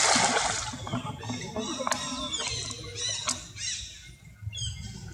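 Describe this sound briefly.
Water splashing as a swimming monkey moves through a pond.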